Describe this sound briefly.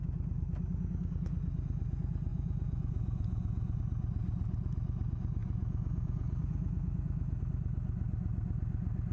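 Yamaha V Star 1300 V-twin engine running on the road, a steady low rumble under wind noise.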